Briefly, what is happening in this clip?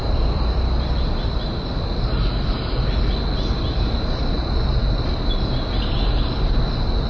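Outdoor summer city ambience: a steady low rumble of background city noise under a thin, steady high insect drone, with a few faint chirps scattered through.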